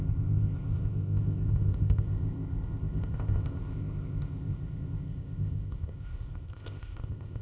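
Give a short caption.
Steady low road rumble of a moving car, heard from inside the cabin.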